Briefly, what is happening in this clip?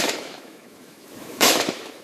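Aerial fireworks firing in quick succession.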